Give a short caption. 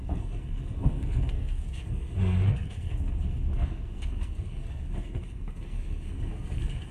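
Passenger train carriage running.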